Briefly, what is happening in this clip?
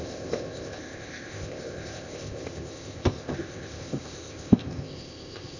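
Steady rumble of a double-deck regional train coach rolling slowly into a station.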